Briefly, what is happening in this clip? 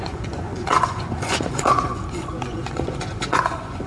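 Pickleball paddles hitting a plastic ball in a rally: five sharp pops at uneven spacing, each with a short hollow ring.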